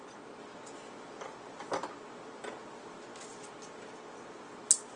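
Small parts of a Panavise 350 vise being handled and fitted together by hand: scattered light clicks and taps, with one sharp click near the end, the loudest sound here.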